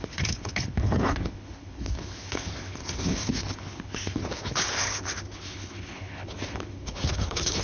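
Irregular scraping, rustling and clicking of handling noise, hands and a phone moving about close to the microphone, over a low steady hum.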